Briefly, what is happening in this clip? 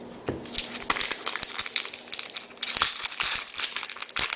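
Foil trading-card pack wrapper and cards being handled.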